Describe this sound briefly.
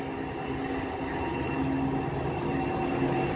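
Diesel freight train passing, with the rumble of wagons on the track throughout.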